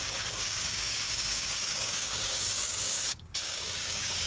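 Aerosol brake cleaner spraying onto a drum brake assembly in a steady hiss, cut off briefly about three seconds in before spraying again.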